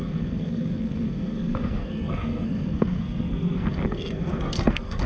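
Steady low outdoor rumble. About three and a half seconds in come several sharp knocks and clatters from a landing net's pole and fishing gear being handled.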